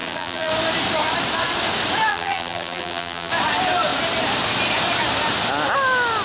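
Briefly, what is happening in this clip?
Waterfall pouring down a rock chute in a steady, dense rush of water.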